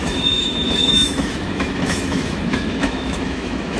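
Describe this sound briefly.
A push-pull passenger train of Corail coaches with a BB 22200 electric locomotive passing close by. Its wheels click over the rail joints throughout, over a steady low hum, with brief high-pitched wheel squeals a few times.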